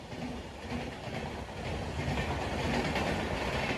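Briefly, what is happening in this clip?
Express passenger train of LHB coaches running through at speed close by: a steady rush of wheels and air with a regular clickety-clack of wheels over rail joints.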